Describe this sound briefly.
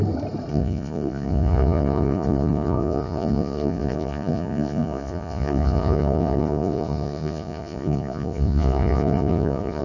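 Underwater recording of scuba divers' exhaled regulator bubbles gurgling.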